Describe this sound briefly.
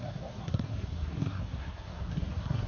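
Many motorcycles riding together in a procession, their engines running in a steady low rumble, with a few brief horn toots.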